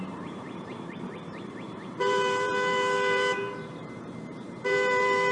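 Vehicle horn sounding twice: a blast of just over a second, then a second, longer blast starting near the end that keeps going. It is a two-note horn, two steady pitches sounding together.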